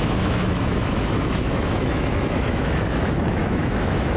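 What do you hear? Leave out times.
Ford Crown Victoria stock cars racing on a dirt oval. First the engines of passing cars are heard from trackside.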